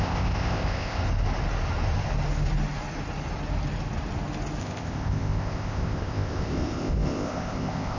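City street traffic noise heard from a moving bicycle, with a steady low rumble. A high hiss comes in about two and a half seconds in and stops about two seconds later.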